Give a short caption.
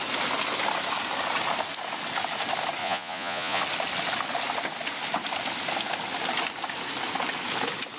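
A heavy hailstorm with rain: a dense hiss of falling precipitation, broken by many sharp ticks of hailstones striking the ground and a car.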